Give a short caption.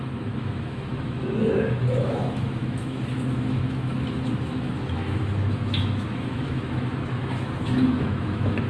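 Wet handling sounds of raw squid being cleaned by hand over steel colanders at a kitchen sink.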